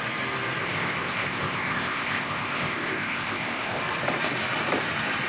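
HO scale model train running on the layout's track, a steady hiss with a faint hum in the first seconds and two light clicks near the end.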